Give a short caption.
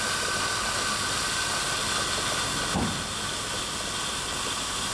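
Kenworth T880 triaxle dump truck's diesel engine running slowly with the bed raised while crushed limestone spills out of the partly open tailgate, a steady hiss.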